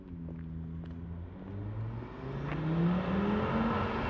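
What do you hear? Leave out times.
Audi RS3's turbocharged 2.5-litre five-cylinder engine accelerating hard, its note climbing in pitch again and again as it pulls through the gears and dropping back between pulls.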